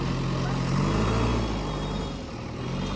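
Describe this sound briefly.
Diesel engine of a JCB 3DX backhoe loader revving up and down as the loader bucket digs into sand and lifts.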